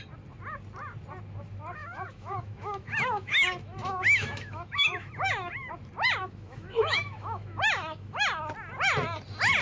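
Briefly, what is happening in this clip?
Border collie puppies whimpering and squealing.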